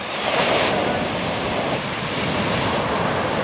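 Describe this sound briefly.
Surf breaking on the beach in rising and falling surges.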